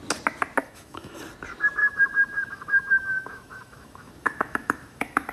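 A person whistling one steady, slightly falling note for about a second and a half. Before and after it come quick runs of sharp clicks like finger snaps, several a second.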